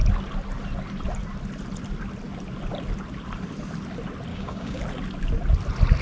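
Wind rumbling on the microphone, with small waves lapping and splashing at the shoreline rocks; the wind swells a little near the end.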